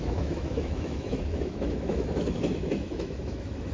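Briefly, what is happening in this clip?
Cars of a CSX manifest freight train rolling past close by.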